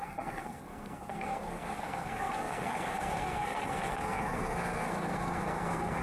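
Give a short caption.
Muffled wind and road noise on an action camera riding on a mountain bike along a wet road.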